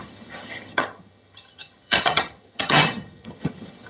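Knocks and clatter of a table saw's throat-plate insert being handled on the saw's metal table: a knock about a second in, a short rattle just after two seconds, and the loudest, sharp clack just before three seconds, ringing briefly.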